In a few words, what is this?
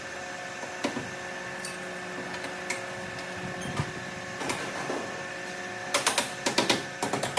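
hand tools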